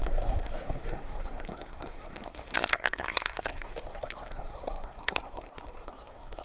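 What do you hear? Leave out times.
Water pouring and trickling into a plastic water bottle as it is filled from a lake and run through a water filter, with wind rumbling on the microphone.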